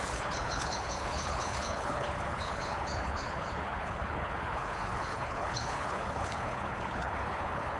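A bird singing a run of short, quickly repeated high notes in the first half, then one brief phrase later, over steady background noise.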